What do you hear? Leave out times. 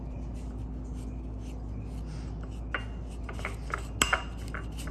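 Plastic fork scraping and tapping against a bowl while mixing a powder and gel into a stiff paste: irregular clicks and scrapes.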